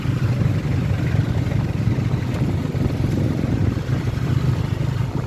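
Steady low engine rumble of slow street traffic, motor tricycles and vans running close by as they creep along.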